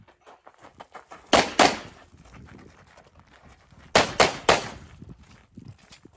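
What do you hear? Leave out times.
Open-division pistol fired in fast strings of shots.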